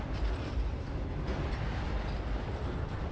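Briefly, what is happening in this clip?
Freight train of autorack cars rolling past close by: a steady low rumble of steel wheels on the rails, with scattered clicks and knocks from the wheels and cars.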